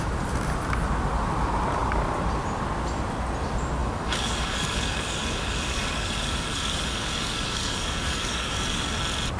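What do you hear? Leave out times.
Whine of a camcorder's zoom motor that switches on and off sharply.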